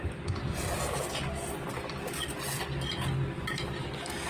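Slurping of ramen noodles and broth, in several short hissing slurps, with a few light clicks of chopsticks and spoons against bowls.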